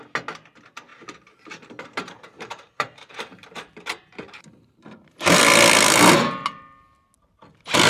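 Small metal parts clicking and rattling as the inlet-box fittings are handled, then a Milwaukee Fuel brushless cordless driver runs in three short bursts, about a second, then two shorter ones, tightening the nut on the conduit nipple through the inlet box. The first burst leaves a brief metallic ring.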